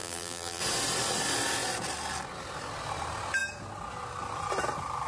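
A power cutting tool runs with a loud, hissing grind, then stops about two seconds in. A sharp click follows, and a low engine-like rumble carries on underneath.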